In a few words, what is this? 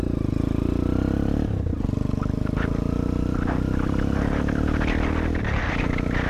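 motorcycle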